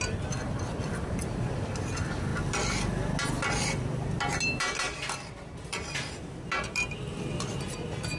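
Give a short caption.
Metal spatulas and a cleaver clacking and scraping on a large flat griddle (tawa) as meat, onions and tomatoes are chopped and stirred, over a steady sizzle.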